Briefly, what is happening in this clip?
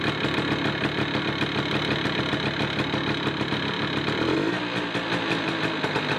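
Suzuki RC two-stroke single-cylinder engine idling steadily.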